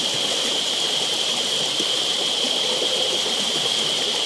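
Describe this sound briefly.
Small forest stream rushing and splashing over rocks in shallow cascades, a steady rush of water, with a steady high-pitched drone over it.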